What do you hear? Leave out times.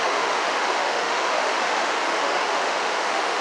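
Ocean surf, a steady rushing wash of waves breaking on the beach.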